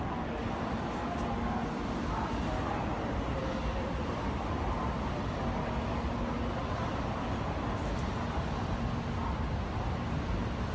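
Steady railway-station ambience: a continuous low rumble with a faint steady hum, and distant voices faintly underneath.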